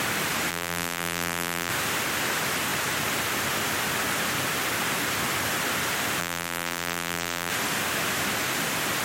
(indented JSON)
{
  "title": "W 49th St, New York, NY, USA - Waterfall Tunnel, NYC",
  "date": "2022-08-23 16:30:00",
  "description": "Sounds from the Mini Plexiglass Waterfall Tunnel in Midtown.",
  "latitude": "40.76",
  "longitude": "-73.98",
  "altitude": "19",
  "timezone": "America/New_York"
}